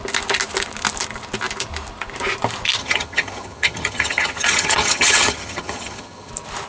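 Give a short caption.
Plastic shrink wrap on a cardboard kit box being slit and torn open: scattered faint crackles and clicks.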